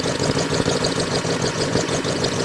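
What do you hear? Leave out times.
A 25cc horizontally opposed four-stroke model engine (L C Mason's Mastiff) running steadily, with a rapid, even firing beat.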